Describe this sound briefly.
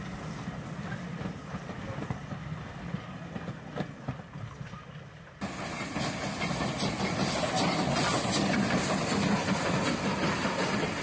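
Steam locomotive hauling a train of coaches past at low speed, the running and rail noise growing louder as it approaches.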